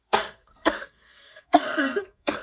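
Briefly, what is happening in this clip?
A girl gagging and coughing as she spits out a bad-tasting candy into a paper bag: a long wavering groan.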